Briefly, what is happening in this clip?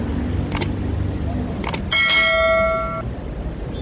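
Steady low rumble of road traffic passing, with a few sharp clicks.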